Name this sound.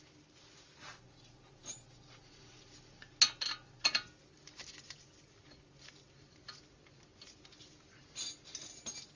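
brake caliper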